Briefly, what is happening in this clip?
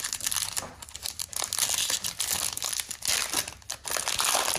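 Foil wrapper of a 2020 Topps Series 1 baseball card pack crinkling and tearing as it is pulled open by hand.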